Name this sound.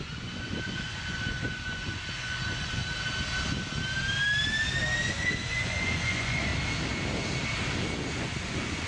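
jet engine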